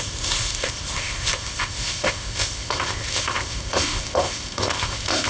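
A metal spoon stirring in a stainless steel bowl and clinking against its side about ten times at an uneven pace, some clinks ringing briefly, over a low steady rumble.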